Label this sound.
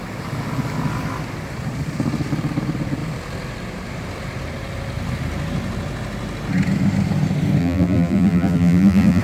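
engine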